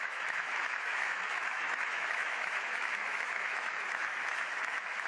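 Sustained applause from a chamber full of seated deputies clapping.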